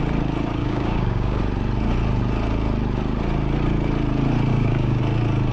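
TVS Apache RTR 200 4V motorcycle's single-cylinder engine running under load on a steep climb up a broken hill road, its pitch wavering slightly as the throttle changes.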